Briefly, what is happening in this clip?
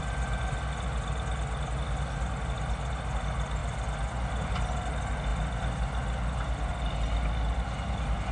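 Diesel engines of several Caterpillar hydraulic excavators running steadily.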